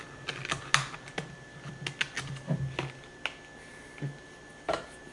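Clear plastic packaging being handled, crinkling with irregular sharp clicks.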